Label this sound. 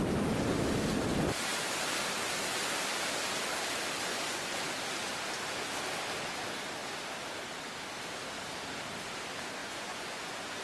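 surf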